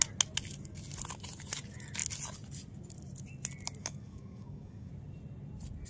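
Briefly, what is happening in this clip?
Paper lollipop wrappers crinkling and tearing as they are peeled off small stick lollipops, in bursts of sharp crackles with pauses between.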